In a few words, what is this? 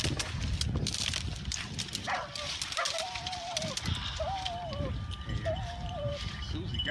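beagle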